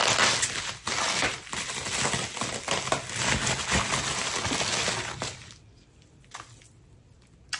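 Clear plastic bag crinkling and rustling in the hands as a necklace is unwrapped from it, with many small crackles; it stops about five and a half seconds in, leaving near quiet with a faint click or two.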